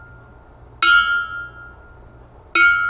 Sound effects > Objects / House appliances
High pitched metal impacts.